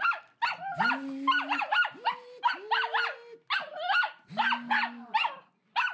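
A small puppy barking at an upright vacuum cleaner: rapid bursts of sharp, high yaps, with a few held, lower growls in between.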